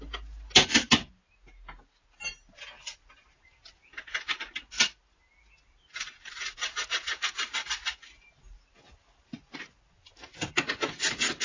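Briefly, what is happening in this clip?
Hand tools working on car rear suspension parts: bursts of fast, evenly spaced clicking.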